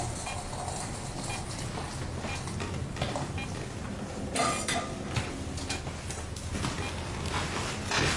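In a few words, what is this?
film sound effect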